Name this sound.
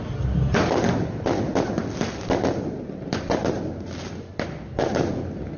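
firecrackers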